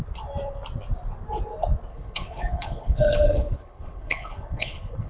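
Close-miked eating sounds: many irregular wet clicks and smacks from chewing and from fingers squeezing and mixing rice with curry on a plate.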